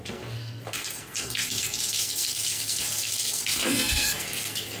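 Handheld shower spraying water onto a man's head and splashing onto a tiled shower floor, a steady hiss that starts about a second in.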